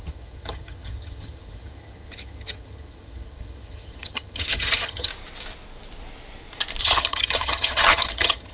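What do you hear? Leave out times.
A few light clicks of cards being handled.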